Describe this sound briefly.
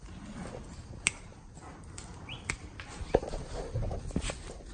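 Horse's hooves thudding and shuffling irregularly in soft arena sand while it works a calf, with scattered sharp clicks and knocks.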